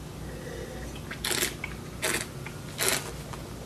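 Three short, faint mouth sounds of wine tasting, about a second apart.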